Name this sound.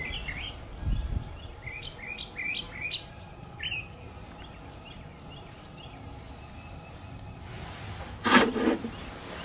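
ratchet wrench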